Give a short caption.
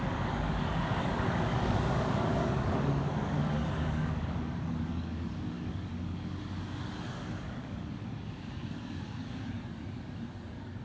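Electric locomotive hauling a long train of Intercity coaches past at close range.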